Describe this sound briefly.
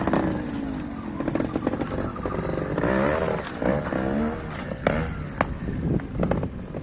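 Trials motorcycle engine revving in short throttle blips, pitch rising and falling repeatedly as the bike is ridden over rock obstacles.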